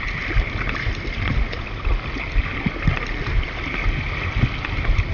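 Muffled rush of river rapids around an inflatable kayak, with a few soft low knocks of water against the boat.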